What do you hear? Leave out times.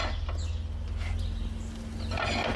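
Plastic slotted spatula scraping against a non-stick flat griddle pan as it slides under a folded tortilla wrap.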